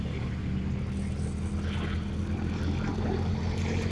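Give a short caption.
Motorbike engine running steadily while riding over a rough road, with road and wind noise.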